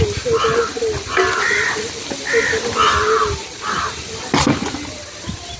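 Crows cawing several times, with a single sharp knock about four and a half seconds in.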